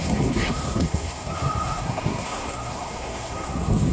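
A vehicle's reversing alarm beeping: a single steady pitch, about half a second on and half a second off, four beeps starting about half a second in.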